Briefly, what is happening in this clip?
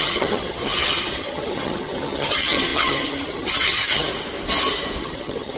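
Merseyrail electric train running along the line with its wheels squealing.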